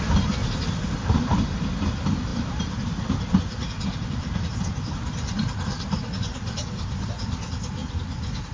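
Narrow-gauge steam train of the Llanberis Lake Railway running away into the distance, its low rumble fading steadily.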